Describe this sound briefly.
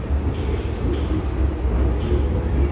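MTR M-Train electric multiple unit running, heard from inside the carriage: a steady low rumble of wheels and running gear.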